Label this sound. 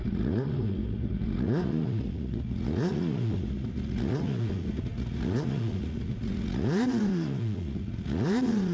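motorcycle exhaust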